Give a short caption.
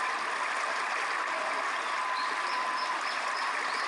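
Small mountain stream running steadily past a concrete bank, a constant rush of water.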